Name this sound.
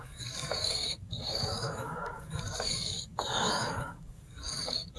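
knife sharpening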